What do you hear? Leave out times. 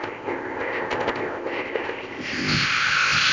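Kubota U-35-4 mini excavator's diesel engine running and working, its pitch rising and falling with the load.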